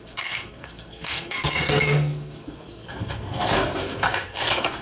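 A series of separate clinks and knocks of dishes and kitchen utensils: a small bowl set down and a utensil drawer opened, with utensils rattling as a wooden spoon is taken out.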